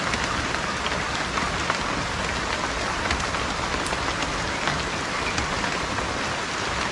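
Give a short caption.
Steady rain falling, an even patter that does not change.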